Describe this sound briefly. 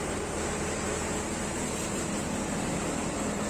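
Prachi paddy thresher running steadily under load: a constant loud mechanical drone with a low hum, its speed unchanging while it threshes paddy.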